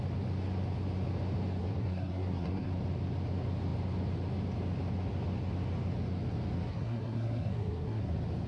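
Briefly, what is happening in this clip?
Cabin drone of a high-wing light aircraft's piston engine and propeller during approach and landing, loud and continuous.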